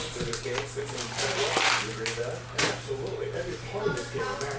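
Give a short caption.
The sealed box is torn open.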